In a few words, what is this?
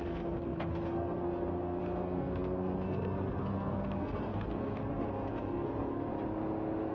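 car engine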